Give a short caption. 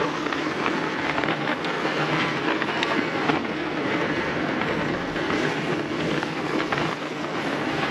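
Fat-bike tyres rolling steadily over packed snow on a downhill run, with wind rushing over the camera microphone.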